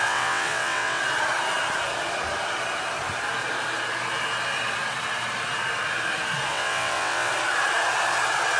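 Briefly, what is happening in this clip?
Handheld hair dryer running continuously, blowing air through long hair as it is dried, with a steady rushing sound.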